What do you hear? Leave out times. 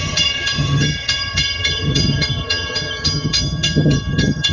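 Railroad grade-crossing bell dinging rapidly and evenly over the low, uneven rumble of a Metra bilevel commuter train.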